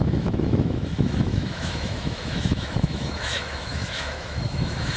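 Union Pacific 844, a 4-8-4 steam locomotive, getting its train under way: a steady low rumble with slow, irregular exhaust chuffs that grow clearer in the second half.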